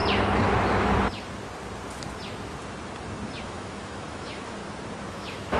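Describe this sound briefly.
A flying insect buzzing close by with a steady low hum.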